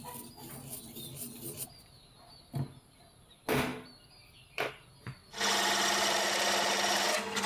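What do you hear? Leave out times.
Light scratching of a marker on a steel plate, broken by a couple of sharp metal knocks.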